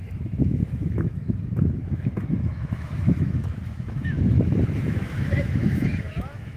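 Wind buffeting the camera's microphone in uneven gusts, heard as a low rumble. Faint distant voices come in near the end.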